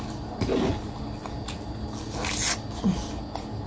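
Wet chewing of a mouthful of spicy sauced octopus, with a few soft lip smacks scattered through it.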